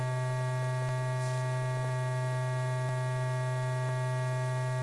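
Steady low electrical hum with faint hiss on an old film soundtrack, broken by a few faint ticks.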